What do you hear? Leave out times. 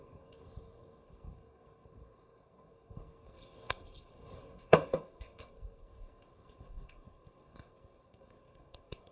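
A spatula scraping and knocking against a ceramic mixing bowl as thick pumpkin filling is poured out into a baking pan.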